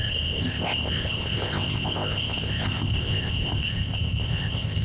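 Steady high-pitched insect trill throughout, with faint rustling and a few light clicks as a newborn piglet is handled in a towel on hay.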